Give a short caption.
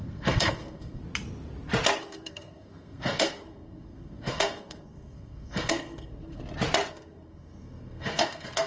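Lancer Tactical M4 CQBR airsoft electric gun.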